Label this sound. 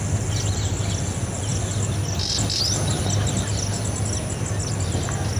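birds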